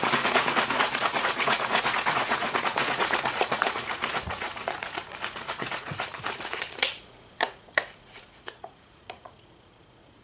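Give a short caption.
A thin plastic water bottle being squeezed and crinkled.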